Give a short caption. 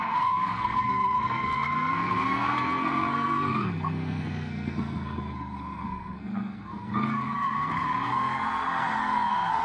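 C4 Chevrolet Corvette V8 revving up and down while its rear tyres squeal in a long, steady screech as it spins donuts.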